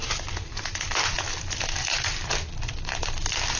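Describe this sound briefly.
Bubble wrap and packing tape crinkling and tearing as hands unwrap a bottle, with many sharp crackles and clicks.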